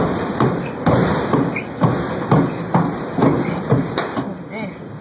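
Hands and feet slapping the planks of a bleacher walkway during a crawling drill, a sharp knock about twice a second, fading a little near the end.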